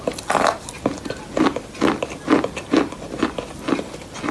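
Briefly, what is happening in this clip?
A person biting and chewing a slab of white clay.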